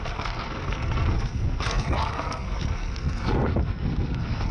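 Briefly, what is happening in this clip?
Mountain bike riding fast down a dirt trail: wind buffeting the microphone over the rumble and rattle of tyres and frame on the rough ground, with several sharp knocks as the bike hits bumps.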